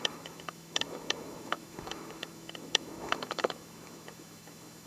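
Handling noise as a smallmouth bass is held and measured against a tape measure on concrete: scattered light clicks and taps, bunched in quick clusters about a second in and again after three seconds.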